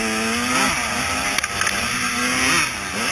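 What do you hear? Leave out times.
KTM 150 SX two-stroke motocross engine heard from the rider's onboard camera, revving up and dropping back again and again as the throttle opens and closes and the gears change, with a few short knocks along the way.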